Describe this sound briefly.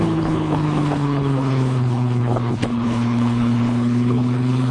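Ford AU Falcon's 4.0-litre inline-six through Pacemaker 4480 extractors, a high-flow cat and a 2.5-inch catback exhaust, its note climbing and falling as the revs rise and drop several times.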